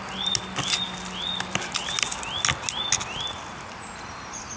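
Small sharp clicks and knocks as a gloved hand works the rubber fuel line off a chainsaw carburettor. A bird chirps over it, short repeated calls about twice a second for the first three seconds or so.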